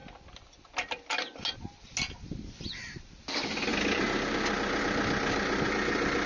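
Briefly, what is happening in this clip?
Sharp metal clinks and knocks as a tractor's top link is fitted into a plough's mast and pinned.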